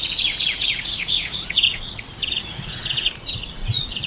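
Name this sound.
songbird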